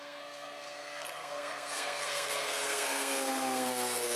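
Radio-controlled scale Spitfire making a low flypast: the drone of its motor and propeller grows louder, peaks about three and a half seconds in, then drops in pitch as the plane goes past.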